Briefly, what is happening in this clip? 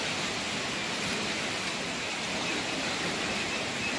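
Steady rush of canal water flowing under a bridge.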